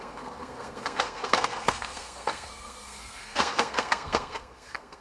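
Sharp knocks and clacks in two quick clusters, one about a second in and another about three and a half seconds in, over a steady background hum.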